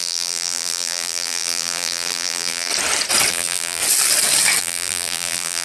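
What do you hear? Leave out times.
Chopped chillies, shallots and spring onion sizzling as they stir-fry in a hot wok over a wood fire, a steady loud hiss.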